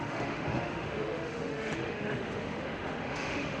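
Indoor public-space hubbub: a steady background of voices and children's chatter, with no single event standing out. A man's voice starts to speak right at the end.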